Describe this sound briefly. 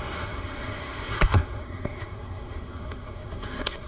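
Low background room noise with a short hiss.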